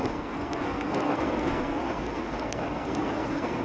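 Steady wind and tyre noise from a bicycle riding along a wet road, heard through the bike's camera microphone, with a few faint ticks.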